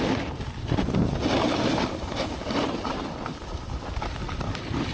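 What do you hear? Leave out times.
Wind buffeting a moving camera's microphone while riding down a ski slope, over the hiss and scrape of a rider's edges sliding on snow. The rush rises and falls with the turns.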